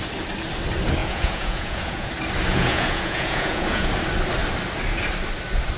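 Violent storm wind blowing in strong gusts, a steady rushing noise with a low rumble underneath.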